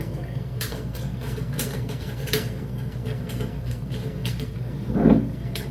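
Scattered light metallic clicks and scrapes as a steel mounting bracket is pushed onto the back of a sheet-metal CNC control panel and its thumb screw is turned by hand, over a steady low hum.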